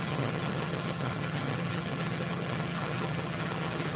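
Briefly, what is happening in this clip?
Steady low droning hum over a hiss.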